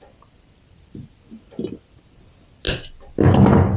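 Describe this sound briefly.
A sharp snip as wire is cut with hand wire cutters, freeing the finished wire hose clamp from its tensioning tool.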